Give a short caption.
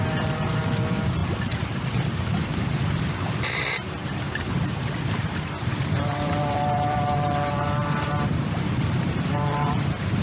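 Strong wind buffeting a camcorder microphone over choppy water, a steady rumble throughout. A few steady pitched tones cut through it.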